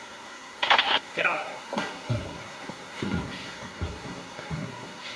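A short sharp cry and a brief vocal sound about half a second in, followed by several dull low thumps, like a scuffle as a person is hauled up from the floor.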